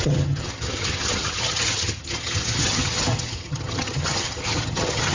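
Plastic postal satchel and plastic wrapping crinkling and rustling as they are handled and pulled open. One sharp thump sounds about a quarter second in.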